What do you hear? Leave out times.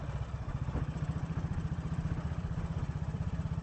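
1943 Royal Enfield WD/CO's 350cc overhead-valve single-cylinder engine running under way, a steady exhaust beat whose note changes a few times as engine speed shifts.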